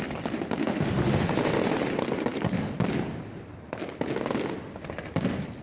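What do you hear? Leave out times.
Aerial fireworks display.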